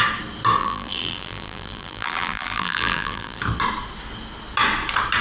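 Steel serving spoons clinking and scraping against plates and bowls as rice and salad are dished up: a series of sharp clinks, some with a short metallic ring.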